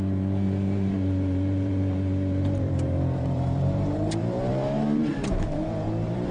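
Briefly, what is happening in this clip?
Autozam AZ-1's small turbocharged three-cylinder engine accelerating hard from a standing start, heard from inside the cabin.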